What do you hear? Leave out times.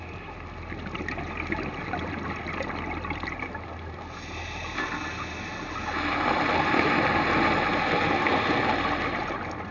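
Muffled underwater sound through a camera's waterproof housing: a steady low hum.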